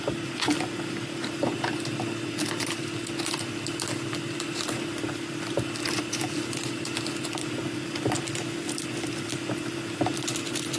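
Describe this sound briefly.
Photocards being handled and slid into the clear plastic pocket sleeves of a ring binder: faint, irregular taps and crinkles of card on plastic. A faint steady hum runs underneath.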